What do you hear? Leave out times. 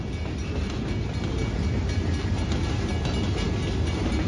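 Freight train of boxcars and tank cars rolling past, wheels clicking over the rail joints over a heavy rumble.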